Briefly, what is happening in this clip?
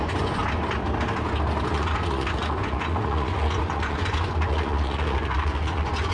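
Big Thunder Mountain Railroad mine-train coaster climbing a chain lift hill: a steady low rumble with a rapid run of ratchet-like clicking from the lift chain and the anti-rollback ratchet.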